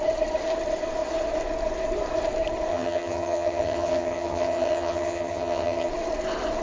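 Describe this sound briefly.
Alba 500-watt e-bike conversion motor whining at a steady pitch while riding, with a low rumble underneath.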